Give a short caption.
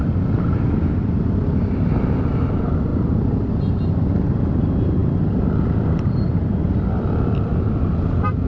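Several motorcycle engines running at low revs in a tightly packed group, a steady low rumble.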